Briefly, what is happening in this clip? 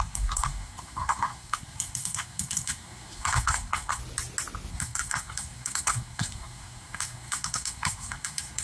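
Fingernails tapping on the plastic shell of a computer mouse in quick, irregular runs of sharp clicks.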